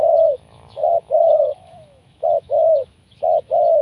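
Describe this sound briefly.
Spotted dove cooing.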